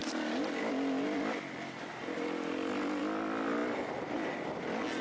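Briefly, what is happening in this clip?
Single-cylinder four-stroke engine of a Kawasaki KX-F motocross bike, heard onboard, revving up and down with the throttle as it is ridden hard over rough dirt.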